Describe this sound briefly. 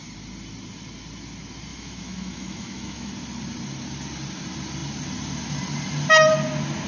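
PKP Intercity electric multiple unit passing through a station.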